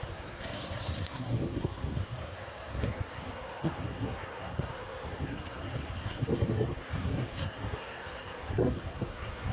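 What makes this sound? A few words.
wind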